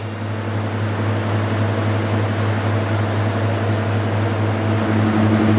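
British Rail Class 55 Deltic locomotive's Napier Deltic two-stroke opposed-piston diesel engines idling with a steady low drone. A higher hum grows louder about four and a half seconds in.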